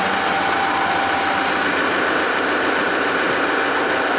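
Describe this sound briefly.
Toyota Hilux 2.8-litre turbo diesel idling steadily with a faint steady whine, while the selector is moved through the gears to bring the automatic transmission fluid up to temperature.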